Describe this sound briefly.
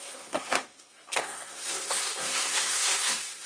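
A few light knocks.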